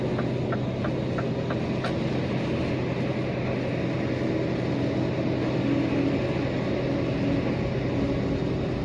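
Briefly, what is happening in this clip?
Inside a truck cab at highway speed: a steady low engine drone over road and wind noise.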